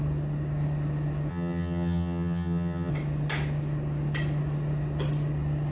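Spoon and fork tapping and scraping against a glass bowl and plate while eating: a handful of light clicks, the sharpest about three seconds in, over a steady low hum.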